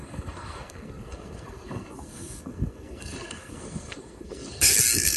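Small waves slapping and lapping against a kayak hull, with wind rumbling on the microphone. Near the end a louder hissing rush sets in suddenly.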